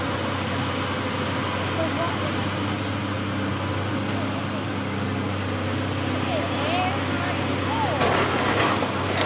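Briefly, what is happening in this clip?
High-reach demolition excavator's diesel engine running steadily as its boom works into a brick building, with intermittent crashes and clatter of falling brick and debris.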